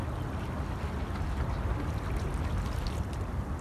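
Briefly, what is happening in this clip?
Calm sea washing gently against the rocks of a breakwater: a steady low wash with a few faint small splashes.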